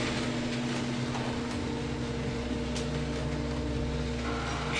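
Electric paper shredder running with a steady motor hum as it shreds paper. A short rising squeal comes near the end.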